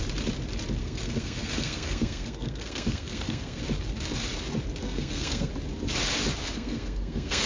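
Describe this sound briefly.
Hurricane Ian's wind and heavy rain battering a vehicle, heard from inside the cab: a steady deep rumble of wind buffeting under rain drumming on the windshield and roof. Gusts swell several times.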